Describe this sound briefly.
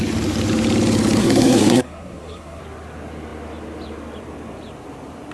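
Ford ambulance van and following vehicles driving off, engine noise growing louder and brighter as they accelerate past.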